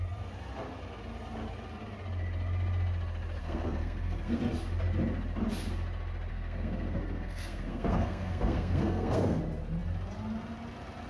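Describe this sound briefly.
Garbage truck's engine running and revving, its pitch climbing a few times, with several sudden loud noises from the truck in between.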